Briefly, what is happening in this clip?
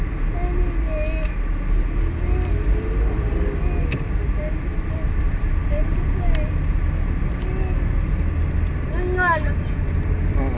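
Steady low rumble of a car's engine and tyres heard from inside the cabin as it drives, with faint voices talking underneath.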